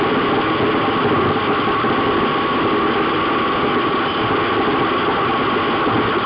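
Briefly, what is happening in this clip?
Race car engine running hard, heard from inside the cabin, with a steady, dense drone that barely changes in pitch.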